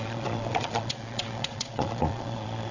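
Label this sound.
screw and hex key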